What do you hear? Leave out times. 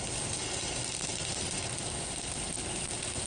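Flux-cored arc welding arc crackling and sizzling steadily, with a few sharper pops now and then.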